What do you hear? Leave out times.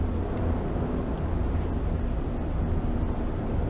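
A few faint clicks of wire strippers and a thin wire being handled, over a steady low hum.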